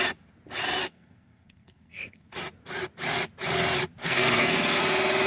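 Ryobi cordless drill boring into a wooden post: a few short bursts of the trigger, then from about four seconds in it runs steadily as the bit cuts in.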